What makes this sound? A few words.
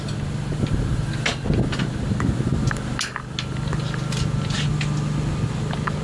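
solar panel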